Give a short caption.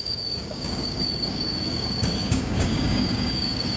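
Pakistan Railways GEU-40 diesel-electric locomotive approaching and passing with its engine running.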